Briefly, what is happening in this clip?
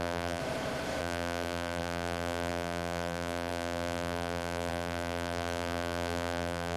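CNC machining center milling under flood coolant: the spindle and cutter run steadily through the cut, with a constant high whine over the cutting and coolant noise. This is a cutting test of the finned tool holder.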